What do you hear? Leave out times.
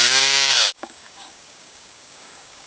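Two-stroke chainsaw running at high revs, its pitch sinking and climbing again and again as it loads up and frees in the cut of dead pine.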